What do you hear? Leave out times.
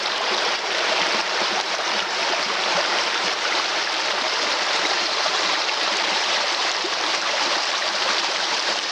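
Shallow rocky stream flowing fast over stones: a steady rushing and babbling of water.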